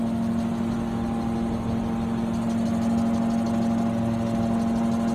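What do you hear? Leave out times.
Gyrocopter's piston engine and pusher propeller running steadily at cruise power.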